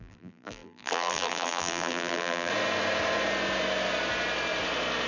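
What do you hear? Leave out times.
2005 Hyundai Tucson engine being started: a few faint clicks.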